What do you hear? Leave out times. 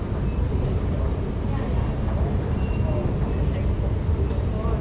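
Escalator running steadily downward, an even low rumble of its moving steps and drive.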